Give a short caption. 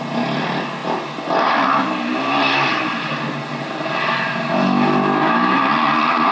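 Motocross bike engine revving up and down as it rides the track, heard from on board.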